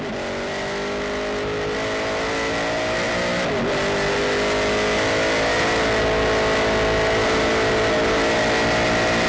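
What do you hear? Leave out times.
Pontiac GTO race car's V8 engine heard from inside the cockpit, running hard at high revs; the pitch climbs and drops sharply with each gear change, dipping and climbing back as the car brakes and downshifts for corners.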